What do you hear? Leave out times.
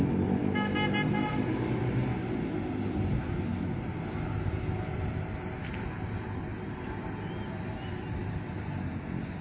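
Steady rumble of motor traffic.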